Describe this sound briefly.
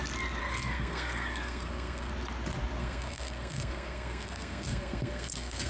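Blue slime mixed with instant snow being kneaded and squeezed by hand, making irregular wet squishes and small clicks and pops.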